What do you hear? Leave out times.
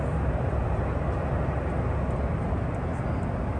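Steady rumble of a Boeing 737-8 airliner cabin in flight, from engine and airflow noise, with a few faint clicks.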